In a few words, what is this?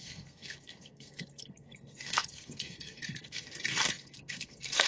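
paper wrapper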